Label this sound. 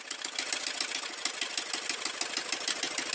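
engine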